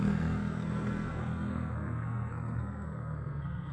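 A vehicle engine idling steadily. A higher hiss over it fades out about two seconds in.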